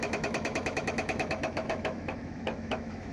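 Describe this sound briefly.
Hydraulic rock breaker on a Cat 320D excavator hammering rapidly into rock, over the excavator's steady diesel engine.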